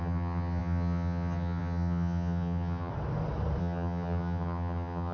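Vehicle engine running at a low, steady idle: a deep hum that swells a little between a half and two and a half seconds in.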